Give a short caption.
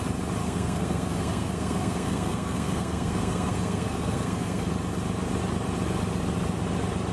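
Small portable petrol engines running steadily, driving an air compressor.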